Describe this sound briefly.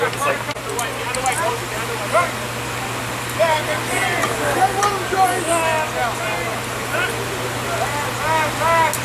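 Indistinct voices at a football game: scattered talk and calls from people around the field.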